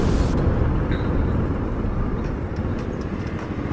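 Bajaj Pulsar NS200's single-cylinder engine running on the move. Wind noise rushes over the microphone and stops suddenly about half a second in, leaving the engine's low pulsing.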